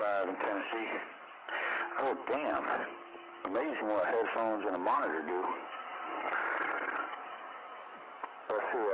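Voices of other stations coming in over a vintage tube radio receiver. The speech is thin and band-limited, with static hiss filling the gaps between transmissions.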